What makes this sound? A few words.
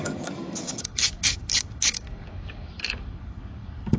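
ratchet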